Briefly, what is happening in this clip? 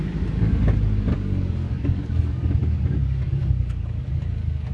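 A 1970 Land Rover Series IIA's engine running under load as it crawls over a rough dirt track, heard inside the cab, with occasional knocks.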